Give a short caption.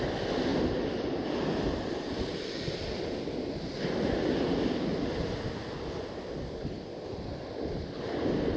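Small waves breaking and washing up the beach.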